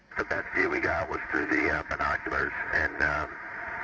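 A voice talking over a space-to-ground radio link, starting a moment in, with the narrow sound of a radio transmission.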